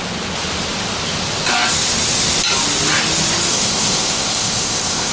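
Raw steaks laid on hot barbecue grill bars at about 200 °C, starting to sizzle about two seconds in and then sizzling steadily. There are a couple of sharp taps as the meat goes down.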